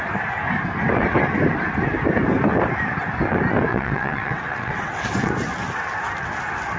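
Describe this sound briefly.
A large flock of Canada geese honking in flight, many calls overlapping into a continuous din.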